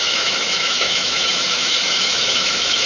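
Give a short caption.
Green chillies frying in hot oil in a pan, a steady sizzle with a steel plate held over the pan as a splash guard.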